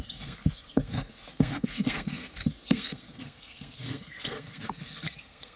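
Steel cleaver slicing through raw pork belly and knocking on a wooden chopping block, a run of sharp, uneven knocks about two a second.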